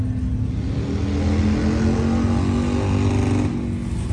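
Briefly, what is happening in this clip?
A motor vehicle engine running.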